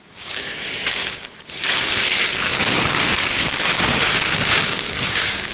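Thin plastic bag crinkling and rustling close to the phone's microphone, starting about half a second in and loudest in the middle.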